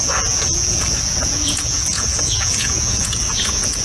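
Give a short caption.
A steady high-pitched insect drone, crickets or cicadas, under close-up eating sounds: chewing, with many short clicks and crunches, some from chopsticks on a ceramic bowl.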